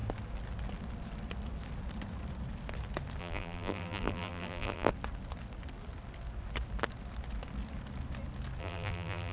Lithuania, Utena, rain on garbage bags
close-up recording of raindrops on plastic garbage bags
25 November, ~19:00